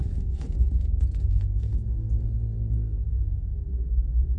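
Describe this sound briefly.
Car driving along a rough dirt road, heard from inside the cabin: a steady low rumble of engine and tyres with a few light rattles.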